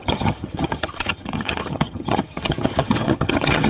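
A paper envelope being torn open and handled, its paper rustling and crinkling in quick, irregular crackles.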